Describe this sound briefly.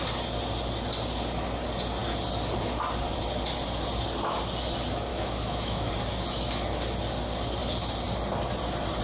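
Lathe running steadily while a scooter's brake-drum hub is skimmed and polished on it.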